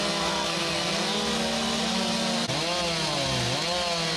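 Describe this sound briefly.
Several chainsaws carving wood together, their engines revving up and down unevenly so that the pitches rise and fall and overlap.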